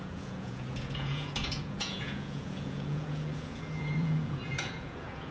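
A few sharp clinks and knocks from a long-handled stall-cleaning tool being worked in a horse stall, over a steady low hum.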